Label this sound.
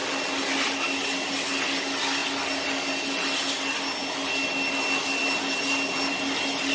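electric blower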